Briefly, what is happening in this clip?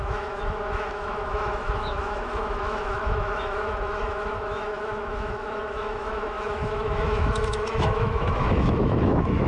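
Mountain bike ride with wind rumble on the microphone.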